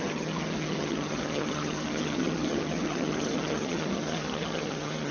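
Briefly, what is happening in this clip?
Small creek's water running steadily: an even rush and trickle.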